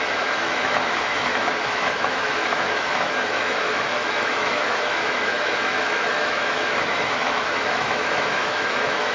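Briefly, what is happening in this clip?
Electric hand mixer running steadily, its beaters churning a thick mixture in a stainless steel bowl, with a thin steady high whine from the motor.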